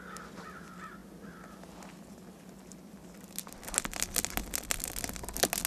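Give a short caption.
Campfire of dry split kindling and shavings burning after being lit.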